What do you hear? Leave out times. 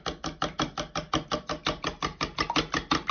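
Metal wire whisk beating egg into a flour-and-water mixture in a ceramic bowl.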